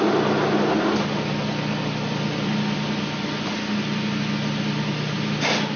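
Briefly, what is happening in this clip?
Logan metal lathe running with a steady gear hum, its carbide tool taking an interrupted cut on the worm feed shaft.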